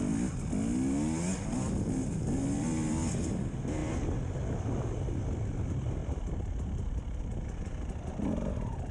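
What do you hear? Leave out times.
Dirt bike engine heard close up from the rider's helmet, revving up and down while climbing a snowy track.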